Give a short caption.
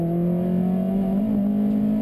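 Race car's engine heard from inside its stripped, roll-caged cabin, driven hard on a track.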